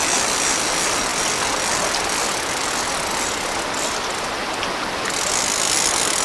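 Creek water running steadily, an even rushing hiss.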